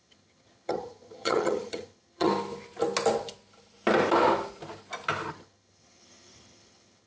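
Metal clinking and rattling in four short bouts at the chuck of a stopped mini metal lathe as the workpiece is worked loose by hand.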